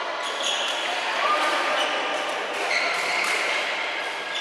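Badminton play in a large hall: rackets striking the shuttlecock in sharp cracks and sneakers squeaking on the court mats, with voices from neighbouring courts.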